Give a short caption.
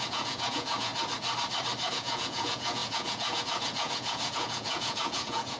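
Hacksaw cutting a small wooden block held in a bench vise, with quick, even back-and-forth strokes of the blade rasping through the wood.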